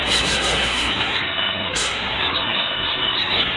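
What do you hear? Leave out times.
Steady static hiss of 75-metre band noise from a radio receiver, with no station talking.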